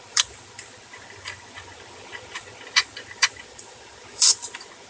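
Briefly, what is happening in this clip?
Small screwdriver undoing the screws that hold a metal shield to a 2.5-inch laptop hard drive: scattered light clicks and ticks at irregular intervals.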